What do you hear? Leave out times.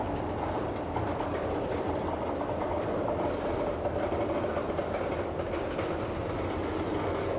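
Freight train tank cars rolling slowly past on street-running track: a steady rumble of wheels on rail with clicks and clacks over the rail joints.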